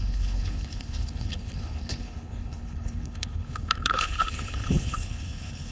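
Wind rumbling on the microphone, then a cast with a Daiwa Tatula baitcasting reel: a few clicks and a thump, and from about four seconds in the spool spinning freely with a steady high whir as line pays out.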